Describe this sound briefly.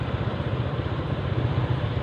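Motor scooter engines idling steadily in traffic.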